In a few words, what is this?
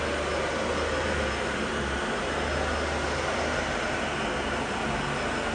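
vacuum cleaner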